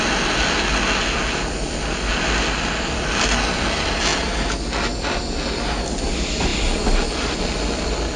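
Handheld gas-cartridge torch burning with a steady hiss as its flame heats an iron tube for soldering. A few short clicks and rustles of handling come between about four and seven seconds in.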